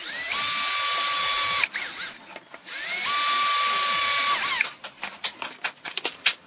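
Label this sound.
cordless drill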